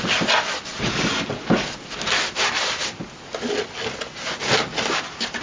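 Cloth rubbing over the black textured covering inside a Marshall combo amp cabinet, in repeated wiping strokes at about two a second.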